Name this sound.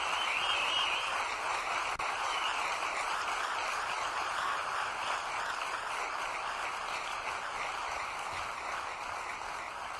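audience applause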